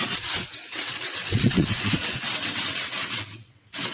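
A scouring pad scrubbed back and forth on a soapy metal gas stove top, working off burnt-on grease: a fast, scratchy rubbing with short pauses about a second in and just before the end.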